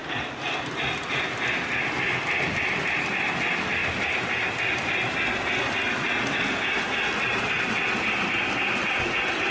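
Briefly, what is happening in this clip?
Lionel Hogwarts Express model steam locomotive running on its track.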